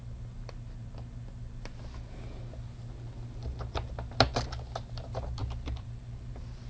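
Computer keyboard keystrokes typing a short phrase ("70 minutes"): a quick run of about a dozen key clicks from about three seconds in, after a couple of single clicks, over a low steady hum.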